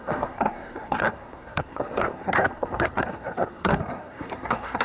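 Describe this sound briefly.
Wheeled plastic tool cart knocking against the stair steps, with footsteps.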